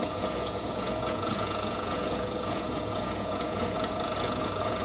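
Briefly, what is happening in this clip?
Commercial bakery mixer running at a steady speed, its motor giving a constant whine while the beater churns butter and icing sugar into butter cream icing.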